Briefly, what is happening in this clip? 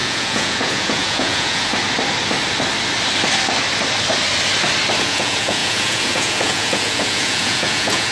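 Automatic spray-bottle filling and capping machine running, its rotary turntable and capping heads clacking in a regular rhythm over a steady hiss of compressed air from the pneumatic actuators.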